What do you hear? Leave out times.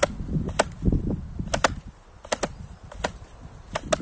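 Efco Load&Go automatic trimmer head ratcheting as its knob is turned by hand to wind new nylon line onto the spool.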